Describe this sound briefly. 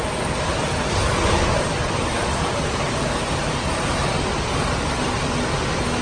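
Diesel engine of a large coach bus running at low revs as the bus turns slowly and moves off close by, a steady low rumble.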